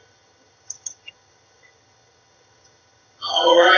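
Two faint, quick computer mouse clicks about a second in, over near silence with a faint low hum; a man's voice starts near the end.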